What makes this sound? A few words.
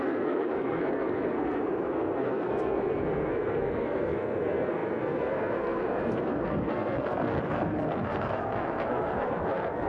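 wind noise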